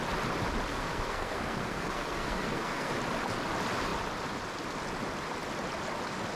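Fast-flowing river rushing steadily.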